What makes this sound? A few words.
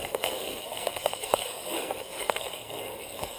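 footsteps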